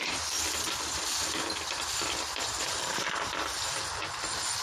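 A hand rummaging in a pocket for a loose bolt: rustling with scattered small clicks and light metallic clinks, along with handling noise from the moving camera.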